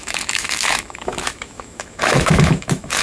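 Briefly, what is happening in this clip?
A plastic candy wrapper crinkling and tearing as it is handled and opened: irregular, sparse crackles.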